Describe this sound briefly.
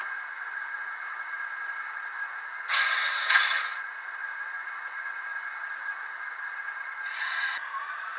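Steam hiss from a model steam locomotive's sound decoder through a small speaker.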